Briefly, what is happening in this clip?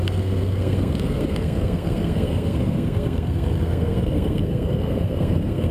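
A sport motorcycle at road speed, heard from a camera mounted low by the front wheel: a steady rush of wind and tyre noise over the mic, with the engine underneath.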